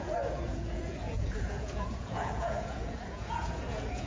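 A dog barking and yipping a few short times over the steady chatter of a crowd, with a dull thump about one and a half seconds in.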